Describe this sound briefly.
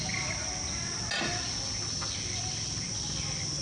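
Insects droning steadily at a high pitch.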